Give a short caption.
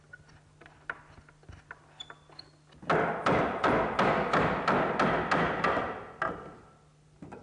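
Wooden mallet striking a maple dining chair frame, knocking its glued joints apart.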